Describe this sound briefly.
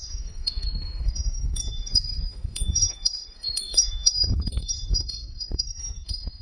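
Wind chimes tinkling.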